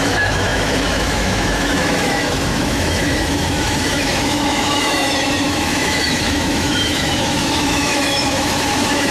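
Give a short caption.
Union Pacific EMD SD70ACe diesel locomotive approaching with a low engine rumble that grows louder.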